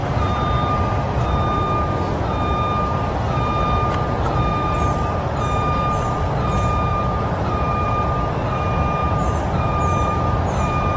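Vehicle reversing alarm beeping at one steady pitch, about one and a half beeps a second, stopping shortly before the end.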